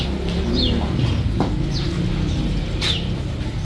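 Small birds chirping: short, high chirps that fall in pitch, about five of them, over a low steady background rumble.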